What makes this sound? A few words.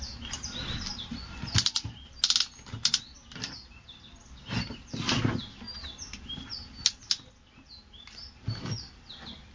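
power planer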